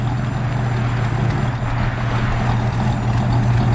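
GM Ram Jet 350 fuel-injected small-block V8 idling steadily, heard at the tailpipes of its stainless dual exhaust with Smitty's mufflers.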